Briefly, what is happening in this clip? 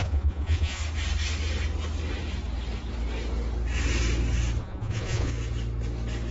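Gloved hand rubbing wet grey grout across ceramic floor tiles and into the joints.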